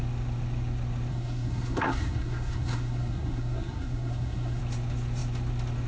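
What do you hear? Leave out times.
A steady low hum.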